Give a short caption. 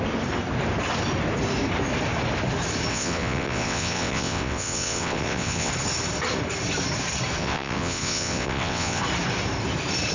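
A loaded diesel freight train passing close by.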